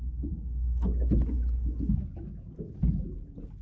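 Choppy water lapping and knocking against the hull of a small boat, with a low rumble in the first half and a few sharper knocks about three seconds in and near the end.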